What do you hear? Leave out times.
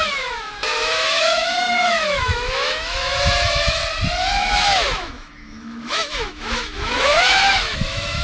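Ducted quadcopter with 2507 970kv brushless motors spinning six-inch three-blade propellers, whining and buzzing as the throttle is worked, the pitch sweeping up and down with each change.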